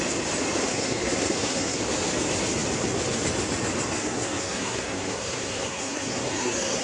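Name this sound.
freight train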